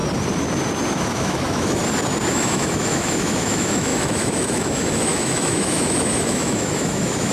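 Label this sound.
car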